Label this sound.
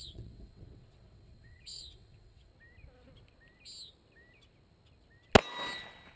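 pistol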